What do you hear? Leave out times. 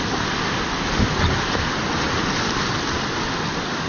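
Fast river water rushing past a whitewater kayak at high flow, with the splashes of paddle strokes.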